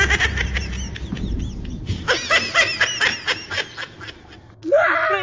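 A man's breathy vocal sounds in quick rhythmic bursts, laughter-like, then a short voiced cry about four and a half seconds in.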